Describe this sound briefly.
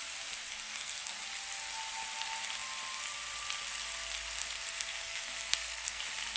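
Pork skin cracklings sizzling steadily in a hot pan with their fish-sauce seasoning.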